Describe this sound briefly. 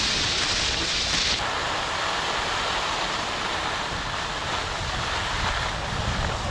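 Wind buffeting the microphone while skiing down a slope, a heavy low rumble over the steady hiss of skis sliding on snow.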